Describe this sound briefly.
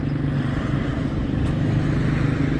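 A car driving: engine running under road noise, its pitch shifting up and down with changing speed.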